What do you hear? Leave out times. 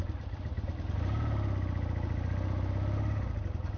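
Honda CD125T Benly's small four-stroke engine running under way as the motorcycle is ridden off-road.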